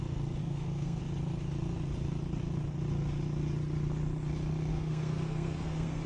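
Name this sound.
vehicle engine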